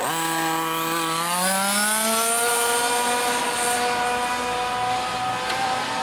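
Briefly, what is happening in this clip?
Small two-stroke petrol engines of large-scale gas RC cars running hard at high revs. Their pitch slides down and back up as they race.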